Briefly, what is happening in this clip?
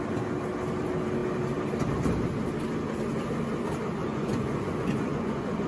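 XY-OQ-7000-A glue-lamination napkin tissue production line running: a steady mechanical noise of the folding, stacking and conveyor machinery, with a low hum that comes and goes and faint clicks now and then.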